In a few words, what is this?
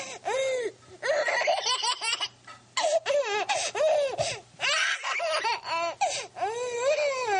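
baby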